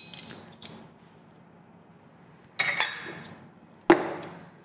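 Stainless steel measuring spoons on a ring jangling and clinking, then scraping and clinking in a plastic tub as a spoonful of cornstarch is scooped out, with a sharp knock just after four seconds in.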